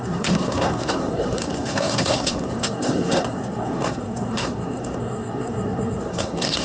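Foil-and-plastic blister packs of tablets handled and shuffled by hand on a table: irregular crinkling and crackling with scattered sharp clicks, a cluster of louder crackles near the end.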